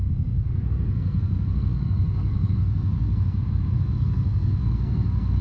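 ATV engine running steadily as the quad rides along, a continuous low, even drone with no pauses or revving swings.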